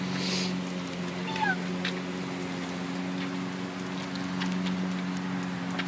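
Distant gas lawn mower engine running with a steady low hum. A short high chirp cuts in about a second in.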